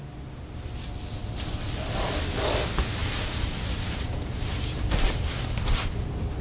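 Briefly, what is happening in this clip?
Scattered knocks and clicks of household objects being handled over a steady low rumble and hiss.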